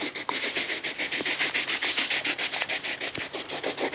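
Yellow crayon scribbled back and forth on a workbook page while colouring in a picture, a fast run of short scratchy strokes, about six a second.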